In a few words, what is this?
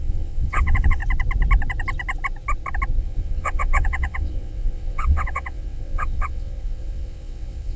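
barn owl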